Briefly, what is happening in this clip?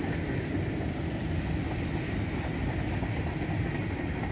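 Freight cars rolling past at speed.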